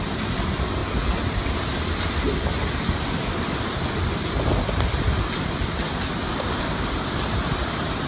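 Hurricane wind and driving rain: a steady, loud rushing, with the wind buffeting the microphone in a low rumble.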